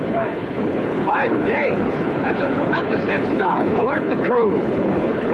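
Steady wind-and-sea noise on a sailing ship, with indistinct voices calling out over it several times.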